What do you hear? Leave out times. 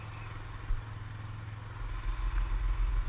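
An engine running steadily with a heavy low rumble.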